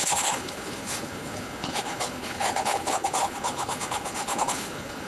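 A soft black charcoal pencil scratching across a painted page in several bursts of quick, short shading strokes.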